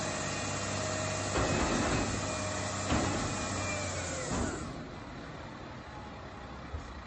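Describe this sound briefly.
White GMC WX64 garbage truck's diesel engine running at raised revs with a steady whine. The pitch dips briefly a few times, and there are several short sharp noises.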